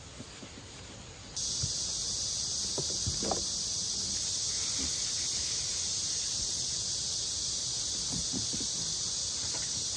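Steady high-pitched drone of insects, typical of a summer cicada chorus, starting suddenly about one and a half seconds in. A few faint soft knocks come from the plastic box being handled and wiped.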